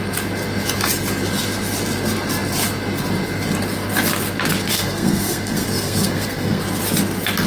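Thin coloured paper being fan-folded and creased by hand: faint rustling with a few short crisp snaps as folds are pressed, over a low steady hum.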